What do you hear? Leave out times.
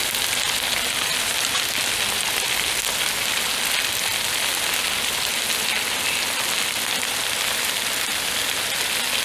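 Dakgalbi (chicken, cabbage and rice cakes in spicy sauce) sizzling in a cast-iron skillet, a steady frying hiss with scattered small pops.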